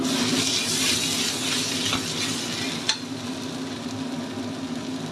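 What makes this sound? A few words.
frying food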